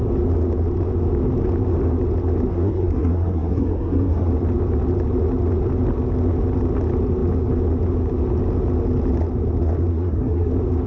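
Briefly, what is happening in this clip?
Steady rumble of wind buffeting and road noise on an action camera riding on a road bike at speed, loud and unbroken throughout.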